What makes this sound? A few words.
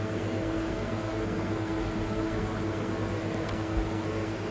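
mechanical hum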